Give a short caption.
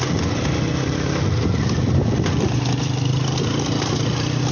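Motorcycle engine running while riding, its note rising and falling a little with the throttle, under steady wind and road rumble.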